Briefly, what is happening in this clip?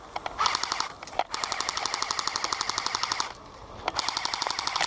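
AK-style airsoft rifle firing long full-auto bursts: a fast rattle of shots, broken by brief pauses, with more bursts and scattered shots after.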